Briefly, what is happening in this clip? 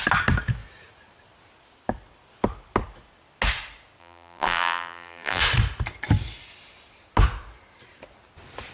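Hatchet splitting kindling from a log section set on a chopping block: a dozen or so sharp wooden knocks, irregularly spaced.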